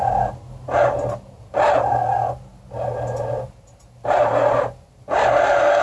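Excalibur Phantom Force chess computer's motorized magnet arm under the board whirring in about six short runs with brief pauses between, as it slides a knight from square to square.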